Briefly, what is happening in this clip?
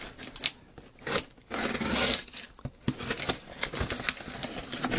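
A cardboard shipping box being opened by hand: scissors cutting along packing tape, tape and cardboard flaps scraping and tearing, in irregular scrapes, rasps and knocks.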